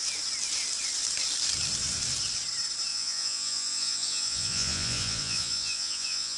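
Steady high drone of insects with small repeated chirps, and twice a soft low rush of breath as a man blows into a grass tinder nest holding an ember, nursing it toward flame.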